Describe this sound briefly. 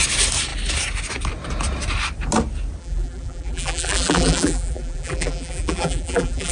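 Close handling noise as items are picked up and moved about in a plastic mesh basket: bouts of rustling and crinkling with scattered clicks and knocks, over a steady low hum.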